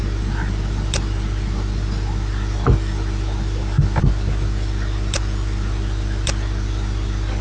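A computer mouse clicking a few separate times, with a couple of duller low knocks in the middle, over a steady low electrical hum.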